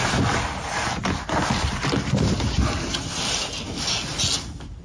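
A large folded paper gaming map is shifted and turned over on a wooden table by hand: crinkly rustling with several soft thumps, the loudest about two and a half seconds in. The handling dies away near the end.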